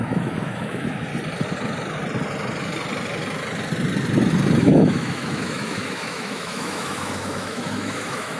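City street traffic: cars and other vehicles running on the roads below, a steady rumble that swells louder about three and a half to four and a half seconds in and eases off toward the end.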